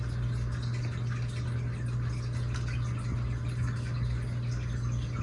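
Steady low hum with a faint hiss over it, unchanging throughout: room tone from a running machine or appliance.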